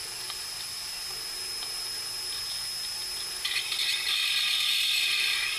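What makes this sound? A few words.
record player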